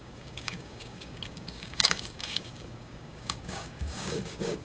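Blue painter's tape pulled from the roll and torn off about two seconds in, then pressed and rubbed down over a stencil on paper in a few soft scratchy strokes.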